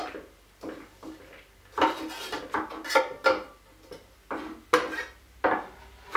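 Kitchen knives chopping on wooden cutting boards, with utensils knocking and scraping against a mixing bowl: irregular knocks and clinks, several a second.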